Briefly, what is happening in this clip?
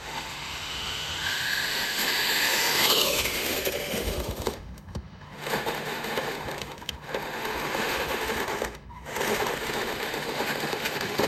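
Tamiya MF-01X RC car's 15-turn HPI brushed electric motor and gears whining as the car accelerates.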